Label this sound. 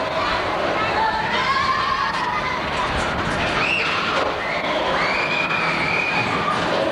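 voices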